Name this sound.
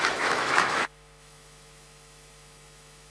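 applause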